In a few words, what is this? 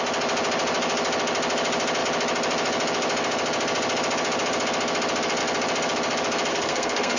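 machine gun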